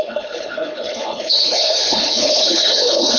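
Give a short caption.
Onion-tomato masala frying in oil in an aluminium karahi, sizzling and stirred with a wooden spatula.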